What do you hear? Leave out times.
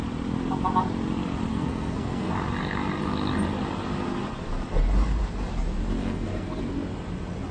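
Motorcycle engine running and road noise heard from on board while riding in traffic, with the engine note rising and falling.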